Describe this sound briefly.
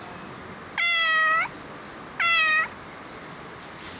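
Young grey tabby cat meowing repeatedly.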